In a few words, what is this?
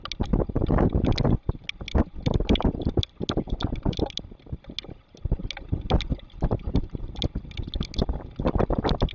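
wind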